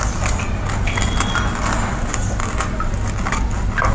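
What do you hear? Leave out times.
Metal spoon stirring a crumbly paneer, onion and spice mixture in a stainless steel bowl: faint scraping with many small irregular clicks of the spoon against the bowl.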